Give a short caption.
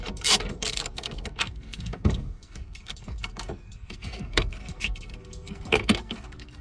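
Hand ratchet clicking in quick runs as it backs off 10 mm nuts.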